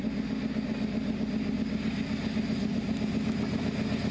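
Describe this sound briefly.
Class 56 diesel-electric locomotive's Ruston-Paxman V16 engine labouring hard under the load of a train of bogie oil tank wagons as it draws near and passes.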